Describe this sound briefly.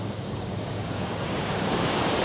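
Ocean surf: a wave breaking and washing in.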